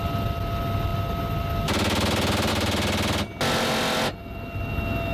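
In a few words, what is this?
machine gun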